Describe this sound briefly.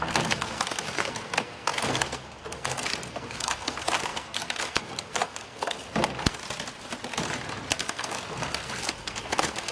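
Industrial twin-shaft shredder crushing and tearing through a boxed LED tube light fitting, its plastic housing and cardboard packaging breaking up in a dense, irregular run of cracks and snaps.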